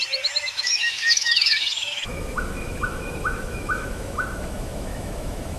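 Songbirds chirping and trilling in quick, high notes. A little over two seconds in it cuts abruptly to a steady background hiss with one bird repeating a short whistled note five times, about two a second.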